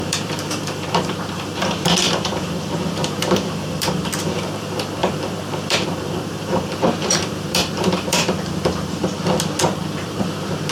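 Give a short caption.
Lock pick working inside a door's profile cylinder lock: faint, irregular metallic clicks and scrapes as the pins are probed, with a steady low hum underneath.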